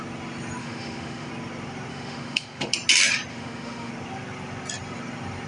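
A steel spoon clinks and scrapes against a small ceramic bowl as the bowl is set down on a table, a few clicks and a short clatter about three seconds in, with a faint click near the end. A steady low hum runs underneath.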